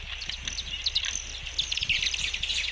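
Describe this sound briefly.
Outdoor feeder ambience: a dense, continuous stream of high chips and twitters from many small birds, with a thin high insect trill that comes and goes.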